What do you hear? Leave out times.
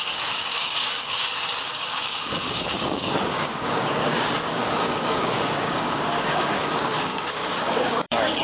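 Metal shopping cart rolling across a smooth concrete store floor, its wire basket and wheels rattling steadily.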